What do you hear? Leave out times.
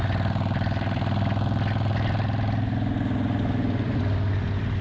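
Cruiser motorcycle engine running steadily at highway cruising speed, heard from the rider's seat over a steady rush of wind and road noise.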